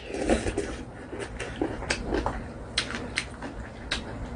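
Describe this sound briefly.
Metal chopsticks and a spoon clinking and scraping against a glass bowl as stir-fried ramen noodles are mixed and picked up, in scattered sharp clicks.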